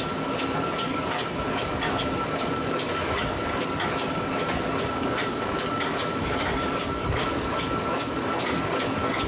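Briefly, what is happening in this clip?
Round dishwasher-tablet pressing and pillow-bag packing line running: a steady machine hum with fast, evenly repeating clicks and a thin steady high tone.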